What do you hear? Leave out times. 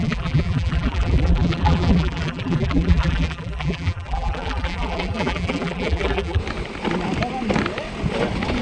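Mountain bike descending a rough dirt trail: a steady rumble of wind on the microphone and tyres on the ground, with the bike clattering and rattling over bumps and stones.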